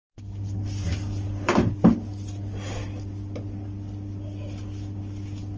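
Two quick knocks about a third of a second apart, roughly one and a half seconds in, over a steady low hum.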